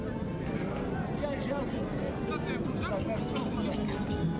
Sofia, Bitaka Flea Market - Bitaka II
Sofia, Bulgaria, November 2011